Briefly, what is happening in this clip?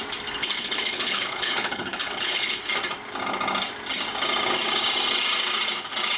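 Turning tool cutting a spinning resin-and-burl hybrid orb on a wood lathe: a loud scraping hiss in long stretches with short pauses, over the lathe's steady hum.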